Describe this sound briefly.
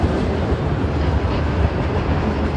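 Lumber-laden freight cars rolling across a steel girder bridge: a steady rumble of wheels on rail with clickety-clack over the joints.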